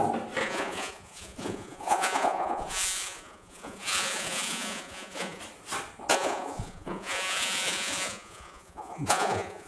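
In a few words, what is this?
drywall knife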